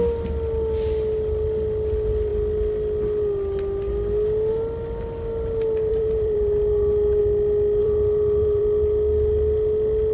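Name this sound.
potter's wheel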